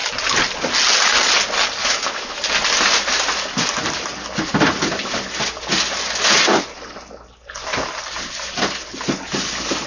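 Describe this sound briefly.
Pot of yellow chicken curry boiling hard.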